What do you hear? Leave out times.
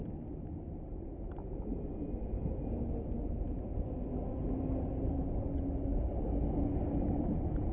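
London Underground 1973 stock Piccadilly line train pulling away alongside the platform.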